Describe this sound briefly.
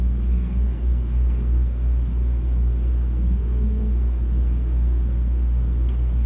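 A steady, loud low rumbling hum from a machine running in the room.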